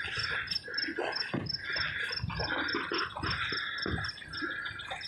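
Crickets chirping in a steady, even rhythm of about four chirps a second, with soft footsteps on grass underneath.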